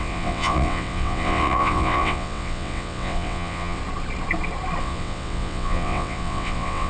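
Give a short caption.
Steady sea and hull noise on a small fishing boat drifting on open water.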